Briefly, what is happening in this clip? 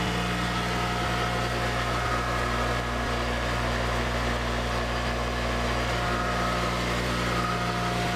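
Imperial P56 electric motor, converted to asymmetric pulsed drive, running steadily at about 3600 RPM while turning a generator head.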